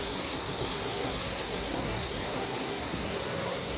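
Rocky mountain stream rushing over stones: a steady, even rush of water.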